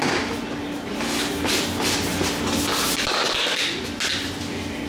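Large plastic whey protein tub being handled: a sharp click from the lid near the start, scattered rattling and scraping, then a dense flurry of clicks and rattles with two dull knocks about three seconds in.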